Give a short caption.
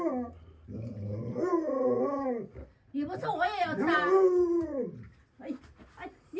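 Alaskan Malamute howling and "talking".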